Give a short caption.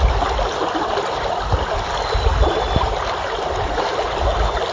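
Small stream running steadily beneath a cover of snow and ice, its water heard through openings in the snow.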